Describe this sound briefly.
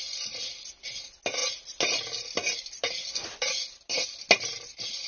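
Metal spatula scraping and clinking on a flat metal griddle (tava) as seeds are stirred and dry-roasted, in uneven strokes.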